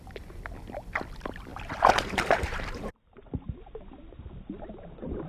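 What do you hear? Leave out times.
Water splashing and sloshing as a bass is held in the water and released by hand, with knocks of handling.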